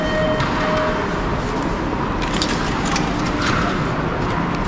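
Station concourse ambience: a steady hollow hum of the large tiled hall, with a faint short tone near the start and a few light clicks around the middle.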